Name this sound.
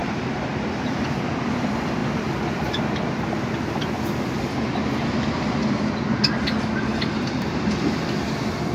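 background noise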